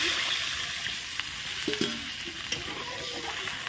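Water poured into hot oil and fried lentils in an iron kadai, hissing loudly at first and slowly dying down to a simmering sizzle, with a few light clicks.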